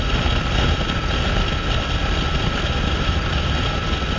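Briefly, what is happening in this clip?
Motorcycle cruising steadily at highway speed, about 65 mph, on wet pavement: steady engine drone with a thin steady whine, mixed with wind rush and tyre hiss on the wet road.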